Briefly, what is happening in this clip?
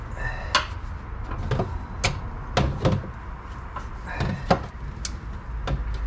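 Irregular sharp metallic clinks and knocks of a hand wrench working a transmission mount bolt in a cramped engine bay, the wrench knocking against bolt and bracket, over a low rumble.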